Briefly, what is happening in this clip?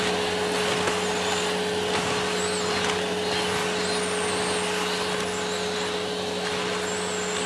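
Canister vacuum cleaner running with a steady motor whine over a low hum.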